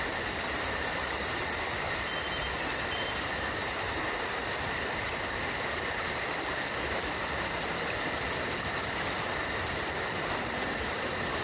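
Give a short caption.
A steady chorus of insects: continuous shrill trilling with a fast, even pulse in its highest notes.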